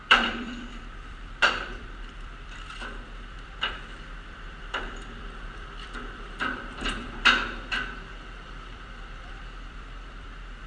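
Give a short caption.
Irregular sharp knocks and clanks, some ringing, as a long-handled tool strikes and scrapes the steel body of a garbage truck to clear out leftover recyclables. The knocks come in clusters with lulls between, over a steady low hum.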